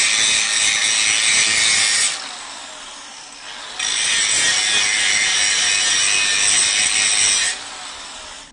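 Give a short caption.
A Hi-Max 5-inch angle grinder running with its disc against steel, grinding a weld on a box-section frame corner flush: a loud, steady grinding with a high whine.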